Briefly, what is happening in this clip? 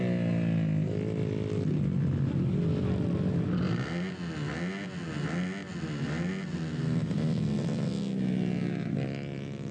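Several grasstrack racing motorcycles' single-cylinder engines revving hard as they race round the grass circuit. The pitch rises and falls over and over as each rider opens and shuts the throttle through the bends and straights.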